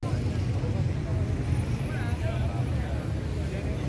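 Outdoor city-square ambience: a steady low rumble of street noise with faint, distant voices.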